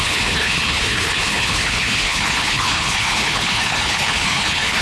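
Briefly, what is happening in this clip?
Pakistan Railways express passenger coaches passing at speed.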